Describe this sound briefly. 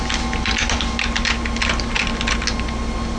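Typing on a computer keyboard: scattered keystrokes.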